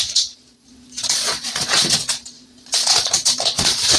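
Rustling and clicking of a cardstock envelope being handled over a desk, in two clusters of crisp short noises, with a faint steady hum underneath.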